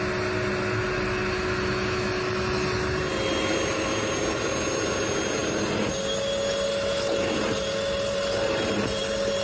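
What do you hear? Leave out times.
Electric pet grooming vacuum running through its hose and brush head, with a steady motor whine.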